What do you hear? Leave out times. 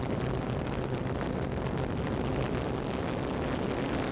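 Motors and propellers of an FPV drone, recorded through its onboard camera: a steady pitched hum.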